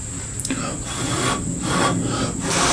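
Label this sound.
blowing breath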